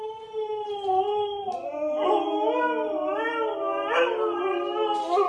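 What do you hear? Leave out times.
Huskies howling.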